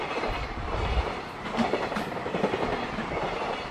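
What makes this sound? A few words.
freight train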